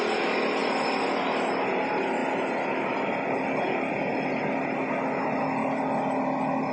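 Fibre carding machine running steadily, driven by an electric motor through a flat nylon belt: a continuous mechanical running noise with a constant-pitch hum.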